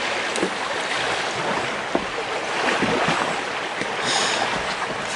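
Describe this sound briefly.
Steady rush of a fast-flowing river's current.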